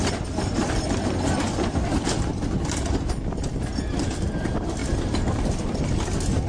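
Kiddie fire-truck carousel turning: a loud steady rumble with irregular clattering and knocks from the running ride.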